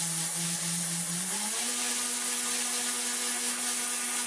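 Tornador Black air-pulse cleaning gun blasting straight compressed air, with no water, into car carpet. A loud steady hiss of air runs with a pitched whine from the tube spinning in its tip; the whine rises in pitch about two seconds in, then holds steady.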